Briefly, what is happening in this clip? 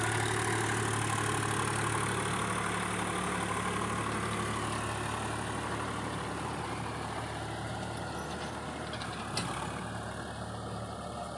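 VST Shakti Viraaj 9045 DI tractor's diesel engine running steadily under load while pulling a rotavator through grass and soil, over a rough noise from the working rotavator.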